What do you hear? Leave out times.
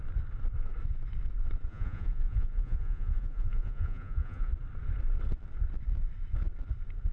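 Mountain bike ridden fast over a rough dirt and gravel track: wind buffeting on the microphone and the continuous rumble and jolting rattle of the tyres and bike over the ground, with a steady high whine underneath.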